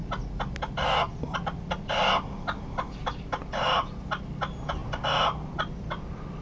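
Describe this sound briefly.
Young male red-legged partridges kept as decoys calling from their cages.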